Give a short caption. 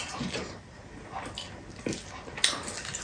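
Close-up eating sounds: chewing and lip smacks with scattered soft crunches and clicks as crispy fried milkfish and rice are eaten by hand.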